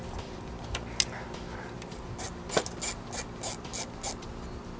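Hands working a wire at a trailer's wiring junction box, with light rubbing and handling noise. About two and a half seconds in comes a run of about six sharp clicks, about three a second, as a hand crimper squeezes a ring terminal onto the stripped black power wire.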